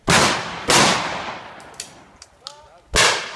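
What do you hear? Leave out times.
Shotgun shots fired in two quick pairs.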